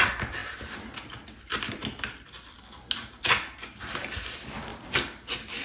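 Box cutter with a fresh blade slicing through a fabric-faced waterproofing membrane, a few short, sharp scratching cuts spread across several seconds.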